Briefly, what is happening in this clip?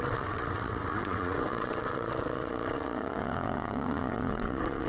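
Motocross dirt bike engine running hard at racing speed, its note rising and falling with throttle and gear changes.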